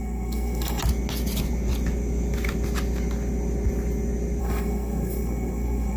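Packages of egg bites handled and turned over by hand: a sharp tap about half a second in, then light rustles and clicks, over a steady low hum.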